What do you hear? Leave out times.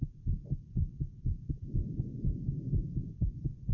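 A woman's fast heartbeat heard through a Littmann stethoscope with a microphone on the tubing.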